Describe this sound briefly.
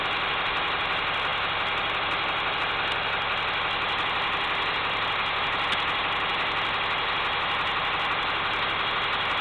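Labrie Minimax garbage truck engine idling steadily.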